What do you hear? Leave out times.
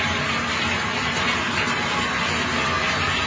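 Many large cowbells on a passing herd of cows clanging together in a dense, steady metallic wash.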